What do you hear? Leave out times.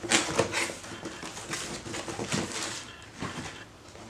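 Cardboard packaging rustling and scraping as a boxed gas leak detector is pulled out of its shipping carton.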